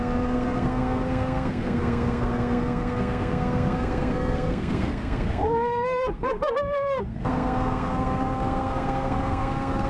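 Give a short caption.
Honda CBR650's inline-four engine pulling hard at highway speed, its note climbing steadily as the bike accelerates.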